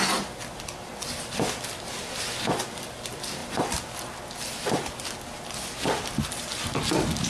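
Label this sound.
knife chopping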